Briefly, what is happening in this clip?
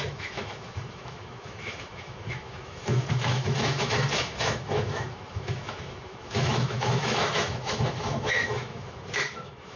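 A kitchen knife chopping a leek on a cutting board: runs of quick cuts, each ending in a sharp knock of the blade on the board, broken by pauses.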